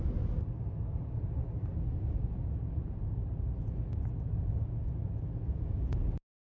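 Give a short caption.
Road and engine noise inside a moving pickup truck's cab: a steady low rumble.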